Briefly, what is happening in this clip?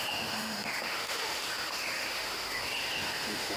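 Forest insects keeping up a steady high-pitched drone, with short repeated chirps and a few faint clicks over it.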